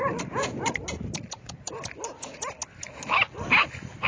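Puppy yelping and whining in short, frightened calls, the loudest three near the end. A run of sharp clicks sounds in the first half.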